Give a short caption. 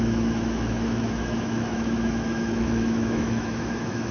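Hankyu electric train's steady hum.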